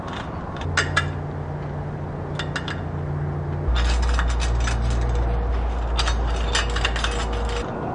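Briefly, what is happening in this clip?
Small metallic clicks and clinks as a hex key turns bolts and a stainless wire bottle cage is fitted against a bicycle's seat tube.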